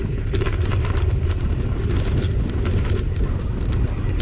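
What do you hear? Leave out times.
Mountain bike riding along a dry dirt singletrack: steady wind buffeting on the microphone over the tyres' rolling noise on the dirt, with frequent short rattles and knocks from the bike on rough ground.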